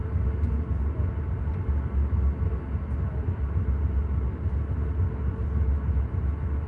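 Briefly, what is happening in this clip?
Passenger train running steadily along the line, heard from inside the coach: a constant low rumble with a steady hum over it.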